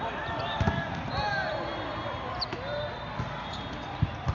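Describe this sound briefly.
Indoor volleyball play: the ball being served and struck in rallies, sneakers squeaking on the court, and players' voices calling out.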